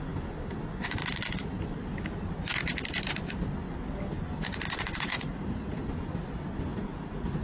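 Ratchet head of an INSIZE IST-19WM100C torque wrench clicking as it is worked by hand, with the pawl set for clockwise drive: three short bursts of rapid clicking, about a second and a half to two seconds apart.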